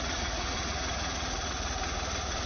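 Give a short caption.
New Holland 3630 tractor's three-cylinder diesel engine running steadily at low revs as the tractor drives slowly.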